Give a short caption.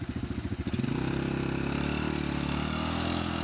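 Quad-bike ATV engine running in deep muddy water.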